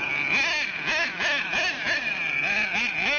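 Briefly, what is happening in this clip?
HPI Savage 25 nitro RC truck's small two-stroke glow engine revving up and down over and over as the truck is driven.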